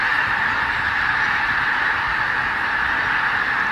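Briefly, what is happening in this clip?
A huge flock of pink-footed geese calling all at once in flight: a dense, unbroken chorus of honking that holds steady throughout.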